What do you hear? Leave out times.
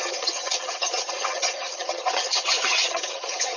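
Notched trowel spreading flooring adhesive over a bare concrete floor: irregular scraping with many small clicks and taps as the blade drags through the glue.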